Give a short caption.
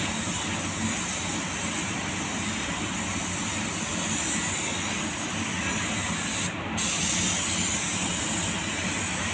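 Steady rushing hiss of a compressed-air spray gun spraying clear coat over a car's metallic grey paint in a spray booth, with a low rumble underneath.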